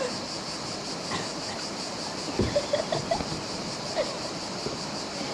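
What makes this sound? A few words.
river rapid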